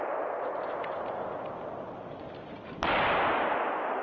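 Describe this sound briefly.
A large fire catching all at once as a flare sets it off.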